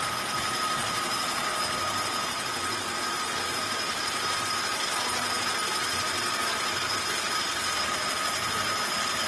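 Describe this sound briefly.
Lift hill of a Vekoma Flying Dutchman roller coaster hauling a train up, its chain and anti-rollback ratchet making a rapid, steady clatter over a constant high whine.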